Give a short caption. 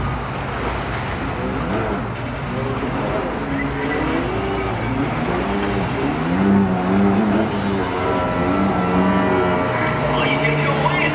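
Stand-up jet ski engine revving up and down over and over as the rider throws it through tight freestyle turns.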